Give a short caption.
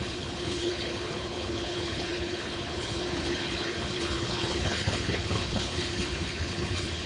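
Loaded freight train of tank cars rolling past close by: steel wheels rumbling and clacking over the rails, with a steady humming tone throughout and an occasional sharp clank.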